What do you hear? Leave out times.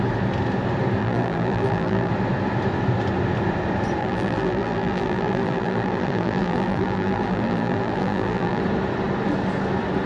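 Steady road and engine noise heard from inside a car cabin while driving.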